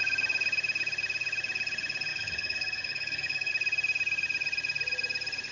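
Chevrolet Malibu hybrid engine running with a steady, high-pitched squeal made of two shrill tones held without a break. The squeal is not the belt: it is loudest at the crankshaft balancer and comes from excessive crankcase vacuum through the PCV system, which the mechanic suspects is making the front crankshaft seal vibrate like a reed.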